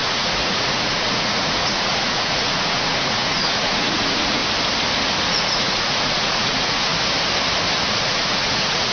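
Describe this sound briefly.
Steady rural outdoor ambience: an even hiss with no gusts or changes, and a few faint, short, high bird chirps scattered through.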